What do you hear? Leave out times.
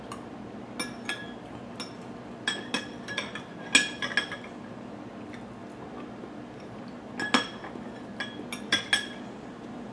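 A metal spoon clinking and scraping against a glass bowl of rice porridge: scattered clusters of light, ringing taps as the spoon dips and scoops.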